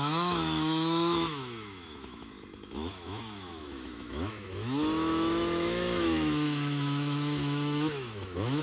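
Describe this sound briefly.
Two-stroke chainsaw with a dull chain cross-cutting pine logs, revving high under load with the pitch sagging as it bites.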